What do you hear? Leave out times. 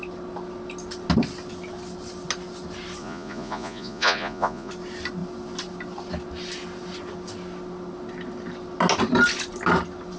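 Dishes and cutlery clinking and clattering in scattered knocks as they are handled on a kitchen counter, over a steady low hum.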